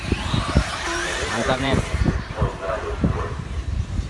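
1/8-scale nitro RC buggy engines running on the track, one rising to a high whine near the start, under people talking.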